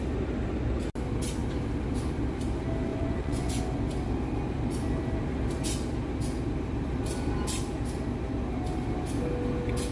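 Steady low rumble of diesel trains standing at a station, with short sharp hisses or clicks every half second to a second.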